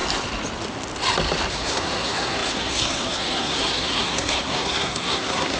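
Redcat Gen8 scale RC crawler creeping over dirt, twigs and leaves: a faint whine from its electric motor and gears, with light crackling and scattered small clicks as the tyres roll over the debris.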